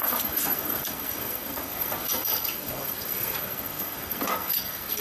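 Steel 5C collet chuck being handled and offered up to the lathe's back plate: scattered light metal clicks and clinks, the sharpest ones near the end.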